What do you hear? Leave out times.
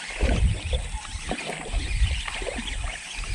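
Water sloshing and splashing as a hooked snakehead is reeled in through a shallow ditch, with the small clicks of a spinning reel being cranked.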